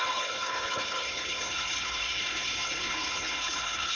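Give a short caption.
Wood lathe running with a steady motor whine while a hand-held turning tool cuts a spinning walnut and emerald-green spindle blank, with a continuous hiss of shavings coming off the cut.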